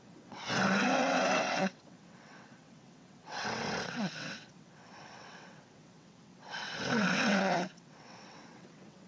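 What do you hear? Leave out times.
A person snoring loudly.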